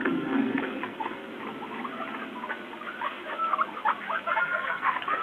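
Guinea pigs making faint, rapid, irregular squeaks and chirps, many a second, growing denser and louder about halfway through.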